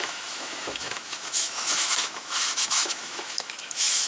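Cloth rubbing over cardboard to wipe away excess glue that has spread past the glue strip: faint, irregular swishing strokes, clearest about halfway through.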